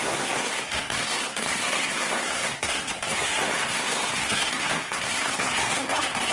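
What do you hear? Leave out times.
Firecrackers going off in a dense, continuous rapid crackle of bangs.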